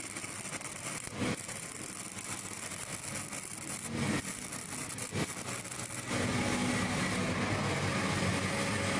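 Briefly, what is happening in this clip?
Stick-welding arc from an 8010G cellulose pipeliner rod, run the wrong way, crackling with irregular sharp pops.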